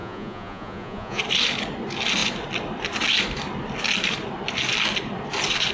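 Crispy breadcrumb crust of a fried chicken cutlet (Egyptian chicken pané) crackling and crunching as hands tear it apart. The crunching comes in about six short bursts, starting a little over half a second in and stopping about a second before the end.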